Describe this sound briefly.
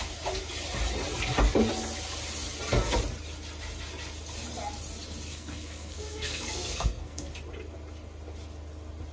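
Kitchen tap running into a sink while bean sprouts are rinsed, with a few light knocks against the sink.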